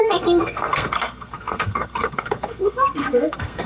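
A brief voice sound at the start, then faint irregular ticking and scratching of marker pens on shrink-plastic sheets being drawn on.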